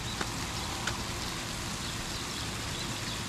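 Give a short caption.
Steady outdoor background noise, an even hiss with a faint steady hum underneath and a couple of light clicks.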